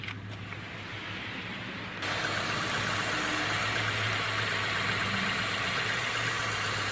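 Chevrolet Chevy's four-cylinder engine idling steadily, freshly started and still cold, warming up. About one and a half seconds in it gets louder and fuller as it is heard from under the open hood instead of from the cabin.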